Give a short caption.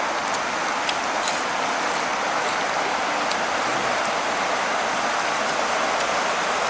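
A few faint clicks.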